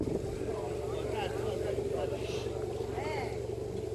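A steady low engine drone, with faint voices heard over it now and then.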